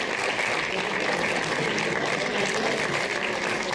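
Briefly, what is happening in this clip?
Audience applauding steadily, many hands clapping at once without a break.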